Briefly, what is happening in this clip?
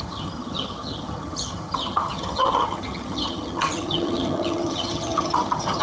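Birds chirping in the background, with a few sharp clicks and knocks from gloved hands handling a cartridge oil filter element.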